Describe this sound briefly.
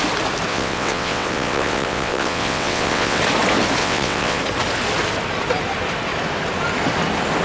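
Sea water washing and splashing against shore rocks.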